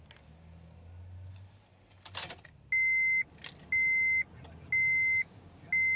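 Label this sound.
car engine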